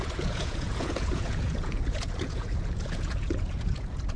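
Wind rumbling and buffeting on the microphone, over the wash of lake water lapping against the bank, with a few faint clicks.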